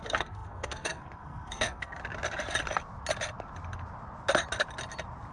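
Tent pegs clinking and scraping against each other and a cut-up plastic bottle used as a peg holder as they are handled and packed into it. The clicks come in irregular runs, thickest a little past two and a half seconds in, with the loudest clatter about four and a half seconds in.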